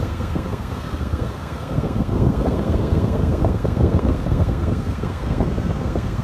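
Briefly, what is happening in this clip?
A Z-WCSF300 reverse circulation drilling rig running, its air blasting soil cuttings out of the discharge in a steady rushing noise.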